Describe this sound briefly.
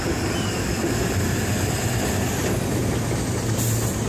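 Express train's passenger coaches rolling past on the rails as the train runs in to arrive.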